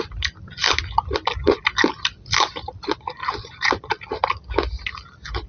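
Raw red onion being chewed in the mouth: wet, crisp crunches at an uneven pace, two of them louder, about half a second in and about two and a half seconds in.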